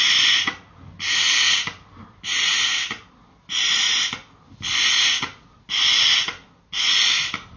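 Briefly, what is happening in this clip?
A 24-inch balloon being blown up by mouth.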